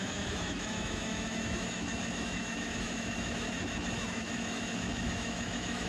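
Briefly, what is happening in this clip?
Electric drum-type drain cleaning machine (General Wire Super-Vee) running steadily, its motor whining as the spinning cable is fed into a kitchen drain line to break up a grease clog.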